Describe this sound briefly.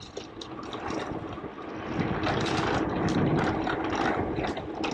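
Riding noise from an e-bike rolling along an asphalt street: a steady rush of tyre and air noise with frequent small rattles and clicks from the bike.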